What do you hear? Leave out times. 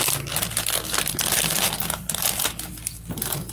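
Crinkling and rustling of paper tickets handled and rummaged through by hand, in irregular bursts.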